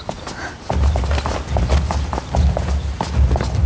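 Quick, irregular footsteps of several people hurrying, with a low steady rumble underneath that starts about a second in.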